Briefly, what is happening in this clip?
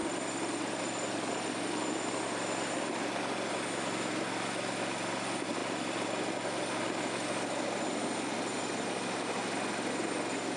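Ride-on miniature railway locomotive running steadily along snowy track, a continuous even motor and running noise with no change in pace.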